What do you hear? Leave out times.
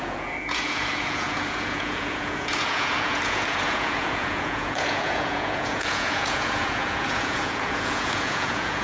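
Ice hockey play in a rink: a steady hiss of skates on the ice with several sharp clacks of sticks and puck.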